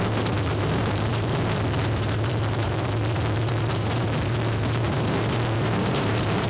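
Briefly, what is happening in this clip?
Street stock race car engine idling, loud and steady, with an even low hum that never changes pitch.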